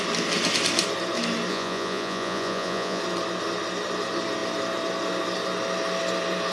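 Sewing machine running steadily, stitching along a fabric strip with a continuous, even hum.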